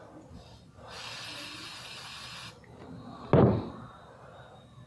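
One burst of aerosol anti-rust spray, a steady hiss lasting about a second and a half. About a second after it stops, a single sharp knock.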